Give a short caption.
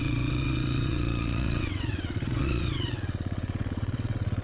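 Honda CRF230F dirt bike's single-cylinder four-stroke engine running under way. The revs hold steady.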